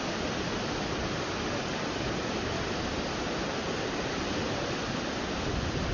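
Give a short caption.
Steady rush of a river pouring over rocky falls and shallows.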